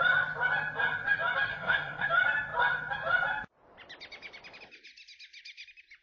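A flock of geese calling, many honks overlapping, cut off suddenly about three seconds in. A quieter, rapid high-pitched trill follows and runs for about three seconds.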